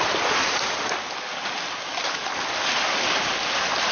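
Choppy sea water washing and splashing against a boat ramp, a steady rushing noise that drops a little about a second in and picks up again about two and a half seconds in.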